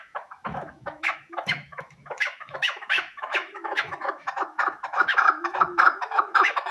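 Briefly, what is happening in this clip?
Caged chukar partridge calling.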